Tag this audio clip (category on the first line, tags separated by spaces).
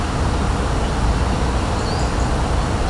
Soundscapes > Nature
alice-holt-forest natural-soundscape field-recording nature raspberry-pi soundscape phenological-recording meadow